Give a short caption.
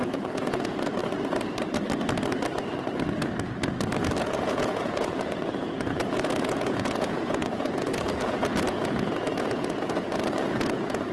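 Daytime fireworks going off in a dense, unbroken barrage of rapid bangs and crackling.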